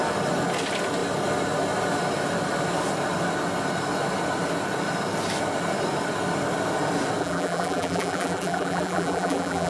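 Propane deep fryer running with a steady loud noise, with a few light metal clinks as the wire fry baskets are knocked and hung back in the fryer.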